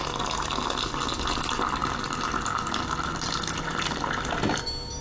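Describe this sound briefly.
Hot water running from a water dispenser's spout into a mug. It pours in two runs.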